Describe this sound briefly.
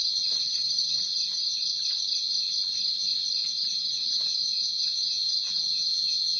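Night insects chirring steadily in a continuous high trill.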